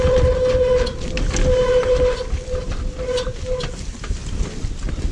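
Off-road wheelchair rolling down a bumpy grass track: a steady mid-pitched whine from the machine that breaks off several times and fades out about two-thirds of the way through, over a constant low rumble from the tyres and scattered clicks and knocks from the frame.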